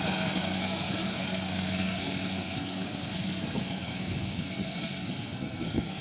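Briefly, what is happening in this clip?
Kubota DC70Plus rice combine harvester's diesel engine and threshing machinery running steadily as it cuts rice.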